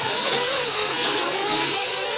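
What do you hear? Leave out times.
Several 1/8-scale nitro RC truggies' small two-stroke glow engines revving as they race, their overlapping notes rising and falling constantly.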